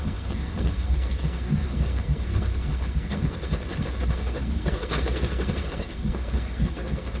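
Graphite pencil scratching faintly on drawing paper in quick, short, repeated strokes as it shades fur.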